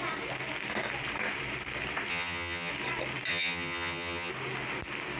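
Sliced onions, curry leaves and mustard seeds sizzling steadily in hot oil in a frying pan, with a few scattered clicks and one sharper click about five seconds in.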